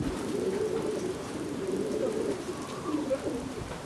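Racing pigeons cooing in their loft: several low, warbling coos overlapping one another without a break.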